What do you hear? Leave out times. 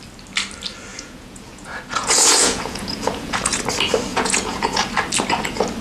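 Close-miked eating of spicy soupy noodles with meatballs: wet chewing and squelching.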